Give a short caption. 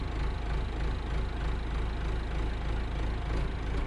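Landini 8880 tractor's diesel engine running just after being started.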